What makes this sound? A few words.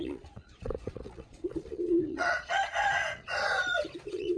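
rooster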